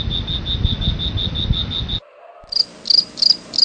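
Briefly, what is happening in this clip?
Crickets and other night insects calling.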